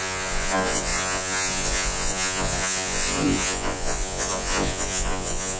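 Metal spatula stirring leftover cooked rice into a sizzling tomato-onion masala in a kadai. A steady frying sizzle runs under frequent scrapes and taps of the spatula against the pan.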